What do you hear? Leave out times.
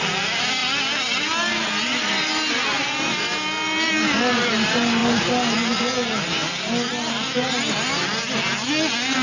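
Several 1/5-scale RC off-road race trucks' small two-stroke petrol engines racing, revving up and down over one another with constantly rising and falling pitches.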